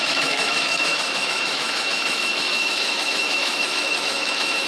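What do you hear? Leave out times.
Image treadmill running steadily, its motor giving a constant high whine over the hum of the moving belt, with a small dog's feet landing on the belt as it runs.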